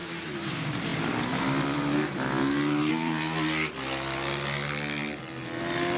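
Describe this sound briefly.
Small SuperMini supermoto race motorcycles running at racing speed, their engines revving up through the gears and dropping back on the shifts and corners, several engines overlapping.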